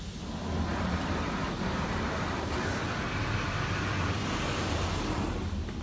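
Washworld High Velocity touchless car wash spraying the car with high-pressure water jets, heard from inside the cabin as a loud hiss and drumming of water over a low pump hum. It builds up about half a second in and eases off near the end as the spray passes.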